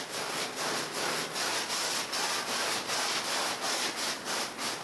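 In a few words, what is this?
paintbrush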